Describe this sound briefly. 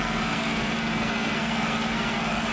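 Fendt 311 LSA Turbomatik tractor engine running under way.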